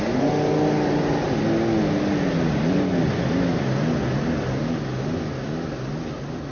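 Lamborghini Gallardo Spyder's V10 engine revving up once about half a second in, then running at low speed with its pitch swinging up and down about twice a second as the car pulls slowly away.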